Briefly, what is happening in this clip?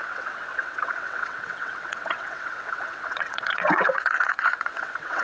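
Underwater sound under a churned sea surface.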